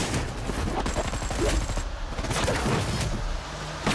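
Movie-trailer gunfight sound: a rapid burst of automatic gunfire at the start, then scattered single shots over a deep, steady low rumble.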